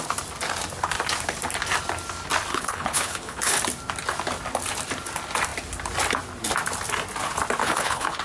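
Footsteps crunching on a gravel path: an irregular run of short crunches from people walking.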